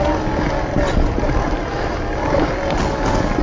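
Mountain bike rolling over a dirt and rock trail: tyre noise and the rattle of the bike, with a sharp knock about a second in.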